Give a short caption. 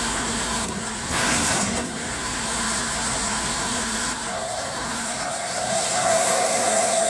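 Bobcat S70 skid-steer loader's small three-cylinder diesel running and revving as it drives and lifts a bucket of dirt, with a hydraulic whine that rises and falls as the lift arms and bucket are worked.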